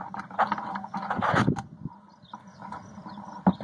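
A trapped mouse scrabbling and scratching on the plastic of a bucket: irregular scratchy taps, busiest in the first two seconds, then sparse and faint.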